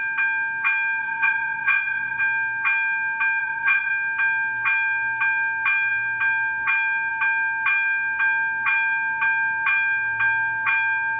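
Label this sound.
crossing bell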